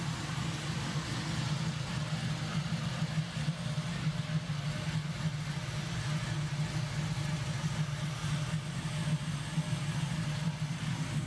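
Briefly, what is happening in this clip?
Built LS1 5.7-litre V8 running at a steady idle through a Flowmaster-muffled exhaust.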